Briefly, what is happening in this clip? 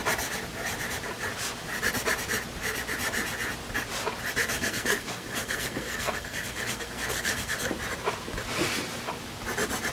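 Paper Mate Mirado Black Warrior #2/HB graphite pencil writing cursive on a paper pad: a faint, uneven scratching of pencil strokes.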